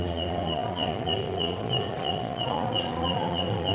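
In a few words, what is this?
chirping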